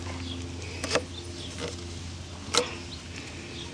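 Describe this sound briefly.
A few light clicks and knocks of rigid PVC pipe and fittings being handled and pushed together by hand, over a steady low hum.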